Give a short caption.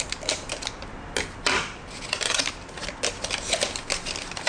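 Unboxing and handling a plastic microwave rice container: irregular rustling of its cardboard packaging and scattered light clicks and taps of hard plastic as the bowl is turned over and its lid lifted off.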